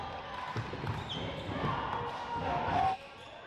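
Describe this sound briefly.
Live game sound in a gym: a basketball bouncing on the hardwood, sneakers squeaking and indistinct voices echoing in the hall.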